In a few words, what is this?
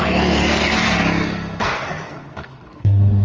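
aircraft engine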